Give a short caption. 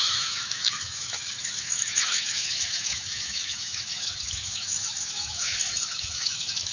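Irrigation water running and trickling along the furrows of a field, a steady faint wash of noise.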